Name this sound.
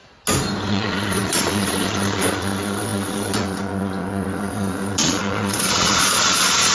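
steam wand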